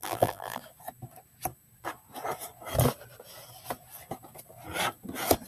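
Paperback books handled and slid into their cardboard box-set case: paper and cardboard rubbing and scraping, with scattered taps and a soft thump about three seconds in.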